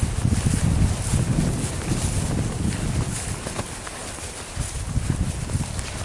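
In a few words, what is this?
wind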